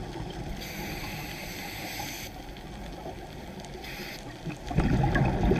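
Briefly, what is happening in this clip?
Scuba regulator breathing underwater.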